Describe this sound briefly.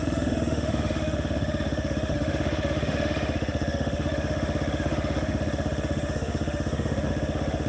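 Motorcycle engine running steadily.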